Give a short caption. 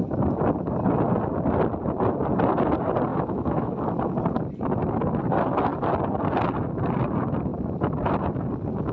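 Wind buffeting the microphone on the deck of a moving ship: a loud, rough rushing that surges in irregular gusts.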